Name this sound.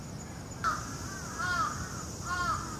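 crow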